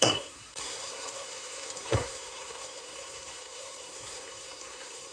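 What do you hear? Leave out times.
Homemade egg noodles sizzling gently as they brown in oil and butter in a stainless steel pot.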